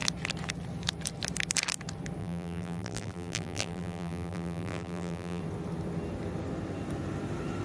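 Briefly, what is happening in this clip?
A cat eating from a stainless steel dish.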